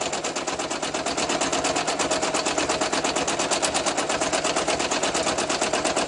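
Sewing machine stitching steadily at speed during free-motion quilting, with the free-motion foot on and the feed dogs lowered: a rapid, even run of needle strokes over a steady motor hum.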